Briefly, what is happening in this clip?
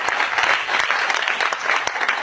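Audience applauding.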